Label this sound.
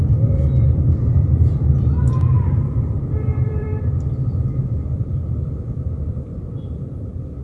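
car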